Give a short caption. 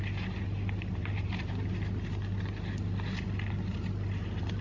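Soft rustling and scraping of a thin yufka pastry sheet being folded and rolled by hand around a potato filling on a wooden cutting board, over a steady low hum.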